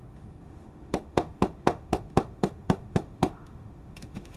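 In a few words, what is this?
plant pot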